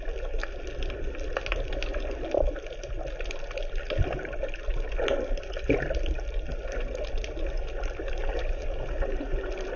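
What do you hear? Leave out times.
Muffled underwater ambience picked up by a submerged camera: a steady low rumble and water wash, dotted with many small clicks and crackles.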